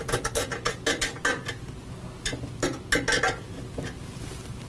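Nut driver turning 5/16 sheet-metal screws that fasten a thermal limit switch to an aluminum fan stator: light, irregular metal clicks and ticks, in a dense cluster in the first second and a half and again around three seconds in.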